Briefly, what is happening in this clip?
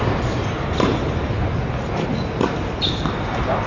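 Tennis ball struck hard by a racket on a serve, the loudest crack.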